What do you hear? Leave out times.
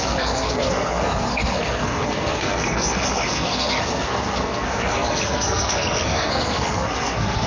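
High-pitched bird calls.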